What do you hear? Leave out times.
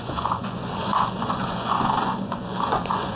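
Homemade cardboard remote-control car, driven by small electric motors, scuttling over carpet with a dry, rustling scratch.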